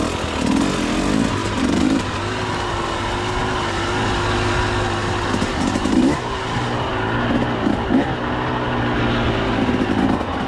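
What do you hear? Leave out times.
KTM 300 EXC TBI's single-cylinder two-stroke engine revving as the dirt bike is ridden, its pitch rising and falling with the throttle.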